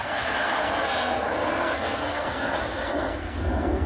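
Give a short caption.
Ryanair Boeing 737's jet engines at takeoff power, swelling as the jet accelerates along a wet runway.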